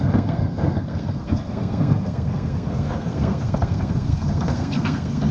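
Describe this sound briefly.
Fiat-Hitachi W190 wheel loader's diesel engine working under load, with the steel chains on its tyres clinking and stones crunching under the bucket as it pushes debris along a gravel road. It grows steadily louder as the machine comes close.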